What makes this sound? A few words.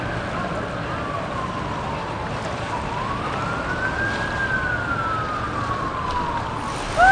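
siren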